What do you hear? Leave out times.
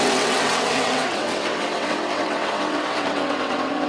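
Two big-rim donk drag cars rumbling heavily at the starting line.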